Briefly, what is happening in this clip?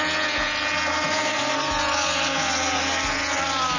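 Racing motorcycle engines running at the circuit.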